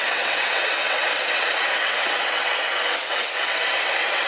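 Spirit box sweeping through radio frequencies: a steady hiss of radio static, briefly dipping about two-thirds of the way through.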